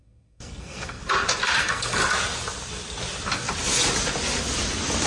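Rustling handling noise with several sharp clicks and knocks, starting suddenly about half a second in; the loudest clicks come around one and a half seconds in.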